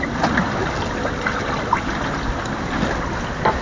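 Water rushing and trickling along the hull of a sailboat under sail with its engine off, with a couple of sharp ticks, one about two seconds in and one near the end.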